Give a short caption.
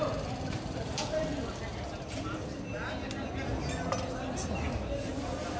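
Background voices over a low rumble, with a few scattered sharp knocks and clinks from a steel knife on a wooden chopping block as tuna is cut.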